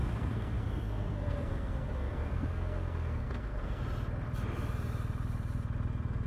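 Motorcycle engine running steadily at riding speed, a fast even pulsing under a constant rush of wind and tyre noise.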